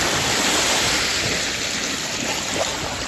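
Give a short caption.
Small sea waves washing up a sandy beach.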